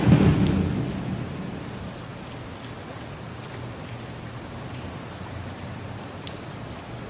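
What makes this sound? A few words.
rain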